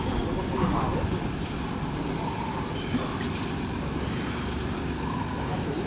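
Steady low outdoor background noise, with faint distant voices now and then.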